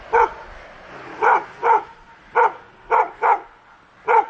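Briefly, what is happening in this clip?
A dog barking repeatedly, short sharp barks that come singly and in quick runs of two or three throughout.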